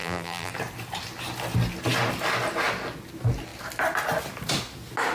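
Wet, freshly borax-activated slime squelching and clicking as it is kneaded and stretched by hand, in irregular short squishes with a sharper snap about four and a half seconds in; the slime is still slimy and soapy.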